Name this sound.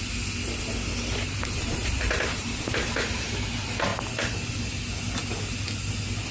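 hand tools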